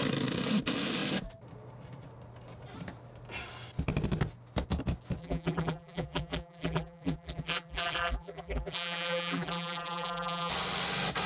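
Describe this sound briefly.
Ryobi cordless impact drivers driving screws through solid-wood cleats, in several long bursts of rapid rattling impacts with short pauses between them.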